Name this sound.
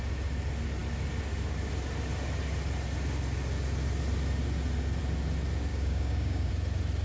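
engine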